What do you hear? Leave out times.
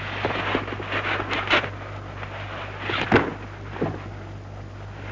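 Handling noises of a body being moved on a table.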